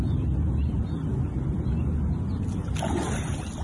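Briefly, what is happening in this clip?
Steady low wind rumble on the microphone beside the river.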